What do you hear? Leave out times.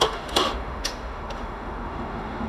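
A few sharp clicks and light metallic clatter as a portable six-element 2 m Yagi antenna is taken apart, its metal boom and element tubes knocking together, over a faint steady background.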